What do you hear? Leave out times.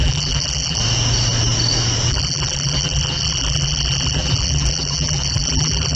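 Summer evening insect chorus picked up by a trail camera's microphone: steady high-pitched trilling.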